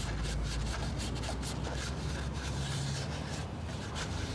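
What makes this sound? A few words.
rag wiping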